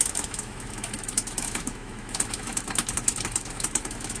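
Spinning fishing reel clicking irregularly while a strong fish is fought on a hard-bent rod, over a steady low hum.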